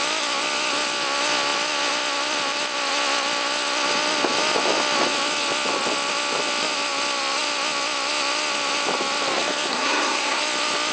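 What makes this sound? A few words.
chainsaw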